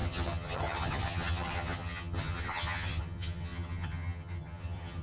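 Light handling noise from an airsoft pistol and its cardboard box being picked up and moved: a few soft clicks and rustles over a steady low hum.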